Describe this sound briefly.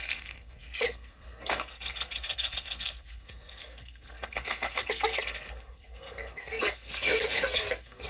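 Colonised corn grain spawn rattling inside a glass mason jar as it is shaken hard to break up the mycelium, in several bouts.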